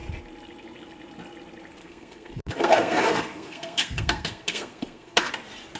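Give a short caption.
Chicken pieces being stirred into thick masala in an aluminium pot.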